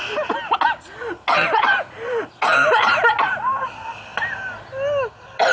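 A woman coughing and spluttering in several loud fits after choking on a mouthful of water.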